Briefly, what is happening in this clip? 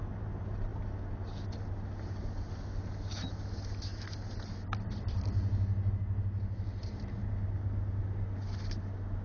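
Engine and tyre noise inside a moving vehicle's cab.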